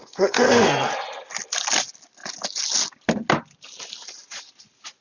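Foil trading-card pack wrapper being torn open and crinkled, then the card stack handled, with a few clicks; loudest about half a second in, and the sound cuts off suddenly near the end.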